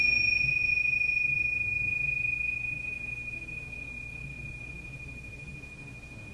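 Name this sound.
bell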